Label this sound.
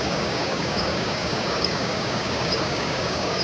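background noise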